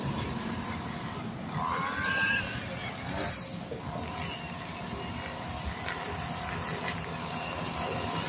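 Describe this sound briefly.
Gas string trimmer engine running while cutting grass, its pitch rising and falling as it is throttled up and down.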